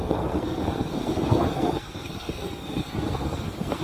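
Wind buffeting the microphone: a steady low rumble, a little quieter about halfway through.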